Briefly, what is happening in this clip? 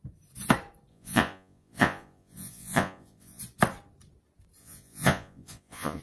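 Kitchen knife chopping on a mango-wood cutting board.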